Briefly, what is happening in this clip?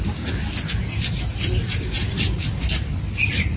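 Knife blade scoring through a fresh banana leaf on a concrete floor: a quiet run of crisp, irregular clicks and ticks as the blade splits the leaf along its veins.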